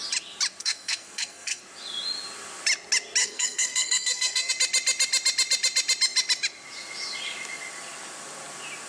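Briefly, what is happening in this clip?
Pileated woodpecker calling: scattered loud single notes.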